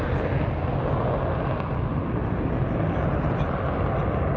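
Saab SK37E Viggen's Volvo RM8 afterburning turbofan at full power with the afterburner lit, as the jet climbs steeply away after takeoff: a steady, loud, deep rumble.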